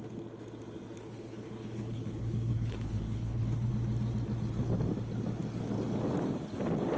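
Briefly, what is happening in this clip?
A 1963 Flxible "Fishbowl" bus running and driving off.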